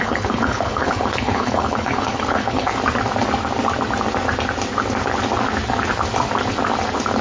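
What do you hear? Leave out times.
Mustard gravy with hilsa steaks simmering in a steel kadai, a dense patter of small bubbling pops.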